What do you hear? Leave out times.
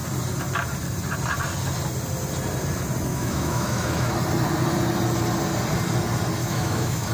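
Gas welding torch hissing steadily as it welds a car's exhaust silencer from underneath, over a steady low hum.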